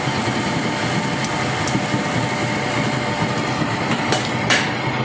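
Sardines in a thick tomato-chilli sauce simmering in a wok on the stove: a steady bubbling and rushing noise, with a few sharp pops near the end.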